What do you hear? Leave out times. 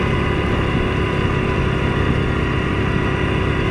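Off-road vehicle engine running steadily under way, with a constant high whine over its low drone.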